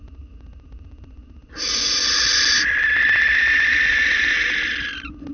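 Barn owl giving one long, harsh screech, starting about one and a half seconds in and lasting about three and a half seconds, its upper hiss thinning out partway through.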